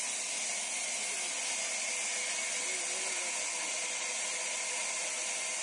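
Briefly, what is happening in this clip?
Sawmill band saw running steadily, with a plank being fed through the blade. It makes a continuous, even machine noise that does not change.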